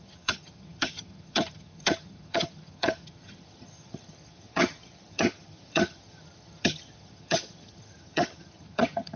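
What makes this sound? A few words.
machete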